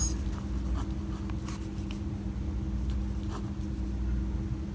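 Ballpoint pen writing on paper: faint, short scratching strokes, over a steady low hum.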